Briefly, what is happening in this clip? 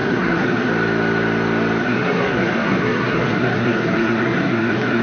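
Sawdust grinder plant running: its belt-driven electric motor and grinder give a steady machine hum with several held tones.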